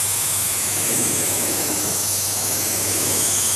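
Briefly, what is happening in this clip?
An R500 (YT160) low-volume, low-pressure paint spray gun sends out a steady hiss of air as it sprays base coat at low pressure.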